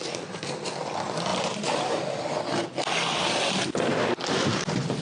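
Continuous scraping and rubbing of styrofoam packing as workshop cabinets are unpacked, with a few sharp knocks, the loudest about four seconds in.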